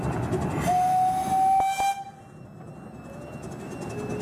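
Miniature steam locomotive's whistle: one steady blast of about a second, with a hiss of steam. Then the train runs on, quieter at first and growing louder near the end.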